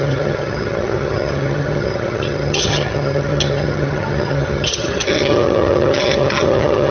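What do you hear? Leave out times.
Stick welder striking and running an arc on steel square tubing.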